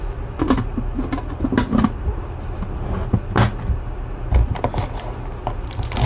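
Scattered light taps and clicks of things handled on a table, with one sharper click about halfway through. Near the end a steady rustling begins as hands take hold of a cardboard trading-card box.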